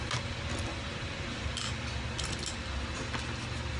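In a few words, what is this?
plastic bricks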